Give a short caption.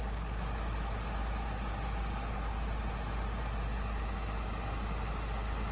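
Diesel engine driving a sand pump on a barge, running steadily.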